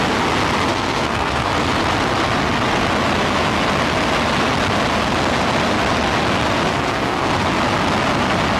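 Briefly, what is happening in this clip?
Space Shuttle Main Engine, a liquid-hydrogen/liquid-oxygen rocket engine, firing on a static test stand: a loud, unbroken noise with a deep rumble that holds steady throughout.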